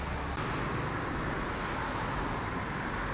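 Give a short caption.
Road traffic passing: container semi-trailer trucks, a box truck and cars driving by, with a steady mix of engine drone and tyre noise. The sound changes abruptly a couple of times.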